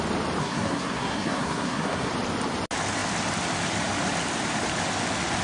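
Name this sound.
river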